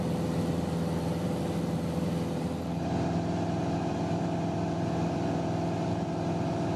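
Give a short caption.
Piper Archer II's four-cylinder Lycoming engine and propeller droning steadily in flight, heard from inside the cabin.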